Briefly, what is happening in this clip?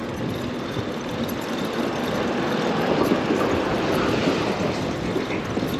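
Dense rush-hour city street traffic heard from a bicycle.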